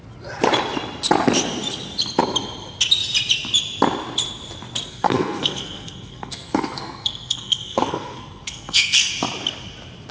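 Tennis rally on a hard court: a serve, then racquets striking the ball back and forth with bounces in between, about one sharp hit every second or so. Players' shoes squeak on the court between shots.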